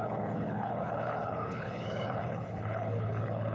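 Hawker Hurricane's Rolls-Royce Merlin V12 engine and propeller droning steadily as the fighter flies overhead. A short rising-and-falling whistling call cuts in about two seconds in.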